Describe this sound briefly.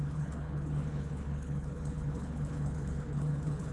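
Inside the passenger carriage of an ER2 electric multiple unit: the steady low hum and rumble of the train running, with a thin held whine above it.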